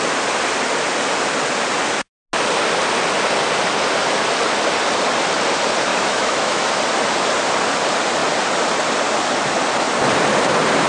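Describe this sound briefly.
A shallow rocky river rushing over stones and small cascades: a steady hiss of running water.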